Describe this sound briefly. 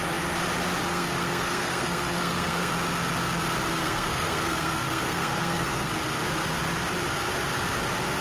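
Race car engine running hard under racing load, heard from inside the car. The sound is loud and continuous, with the engine note rising and falling slightly.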